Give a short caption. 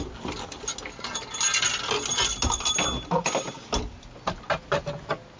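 Metal tools and loose engine parts clinking and rattling in the engine bay of a Mercruiser 5.0 V8 under teardown.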